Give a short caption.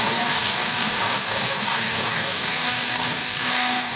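Electric angle grinder running steadily while grinding rust off an iron railing, a whir over a gritty hiss.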